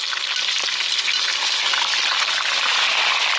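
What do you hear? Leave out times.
Hot oil frying potato chips just tipped into the pot, a loud, steady sizzling hiss full of crackling pops as the oil foams up around them and tongs stir them.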